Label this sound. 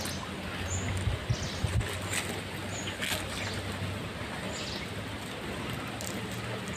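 bird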